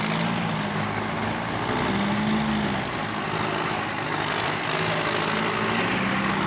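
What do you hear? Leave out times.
Several old tractor engines idling together, some revving up and down.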